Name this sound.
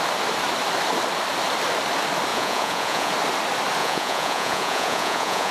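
river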